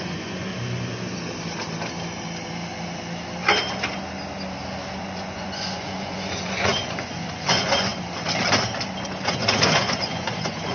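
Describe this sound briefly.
Kobelco SK200 hydraulic excavator's diesel engine running steadily under working load, with a series of sharp clanks and knocks from the arm and bucket as it digs and swings.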